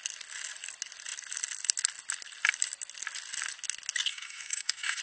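Plastic parts of a toy RC car's chassis and front axle clicking and rattling as they are handled and pulled apart by hand: a string of small irregular clicks and knocks.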